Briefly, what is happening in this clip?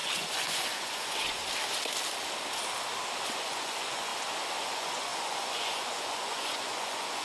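Scattered clicks, knocks and rustles of tree-climbing gear being handled on the trunk: carabiners, rope and a climbing stick against the bark, with boots shifting on the stick.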